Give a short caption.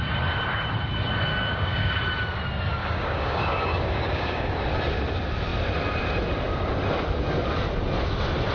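Boeing 757 jet airliner on landing approach with its gear down.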